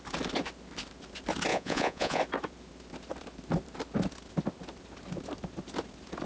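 Pineapple chunks being cut and dropped by hand into a blender jar: an irregular run of short taps, clunks and knocks, with a few heavier thuds about three and a half to four and a half seconds in.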